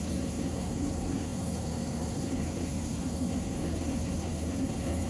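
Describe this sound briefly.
Tractor engine running at a steady speed with an even hum and hiss, as the load is applied to a shelf bracket in a strength test.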